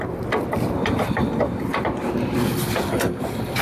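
Ratchet wrench clicking in short, irregular strokes while loosening a truck's bumper-mount bolt, about ten sharp clicks with the loudest about two seconds in and just after three seconds.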